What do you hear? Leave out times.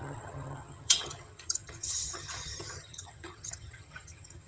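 Plastic spoon scraping and tapping the bottom of a plastic tray in many short, irregular strokes as the last of the instant noodle soup is scooped up, mixed with close-up chewing and slurping.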